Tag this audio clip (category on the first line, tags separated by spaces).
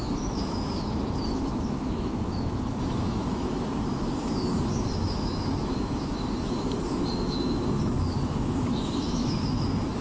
Soundscapes > Nature
modified-soundscape Dendrophone phenological-recording field-recording sound-installation